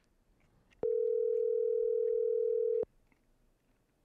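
Telephone ringback tone on an outgoing call: one steady ring about two seconds long, starting about a second in. It is the sign that the called phone is ringing and has not yet been answered.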